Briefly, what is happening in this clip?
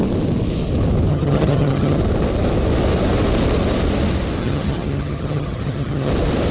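Airflow rushing over the onboard camera's microphone on a hang glider in flight at around 50 km/h.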